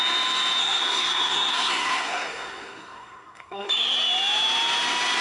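Ryobi 40V Jet Fan blower (RY40403) run twice: its brushed DC motor and fan spin up with a rising whine, run steadily for about two seconds, then wind down, starting again about three and a half seconds in. The fan is driven through a temporary motor-to-fan coupling, the original coupling having spun on its shaft.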